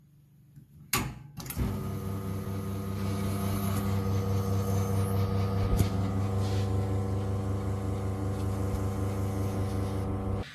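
Profitec Pro 700 espresso machine's rotary pump running steadily during a shot, starting just after a sharp click about a second in and cutting off suddenly near the end.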